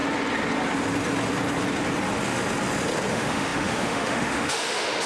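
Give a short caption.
Continuous sesame seed roasting machine running: a loud, steady mechanical rattle and hiss.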